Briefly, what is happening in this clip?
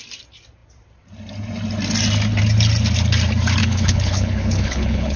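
Small freshwater snails rubbed by hand against a concrete floor, their shells clicking and grinding together on the rough surface.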